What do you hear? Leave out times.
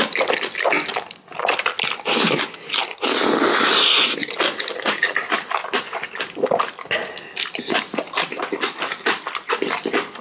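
Close-miked eating sounds: wet chewing, crunching and biting of jajangmyeon noodles and spicy kimchi, many quick clicks and squishes.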